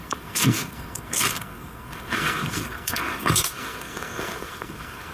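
About five sharp knocks and clicks with a soft rustle between them: split birch kindling and shavings being handled and set down on a wooden chopping stump.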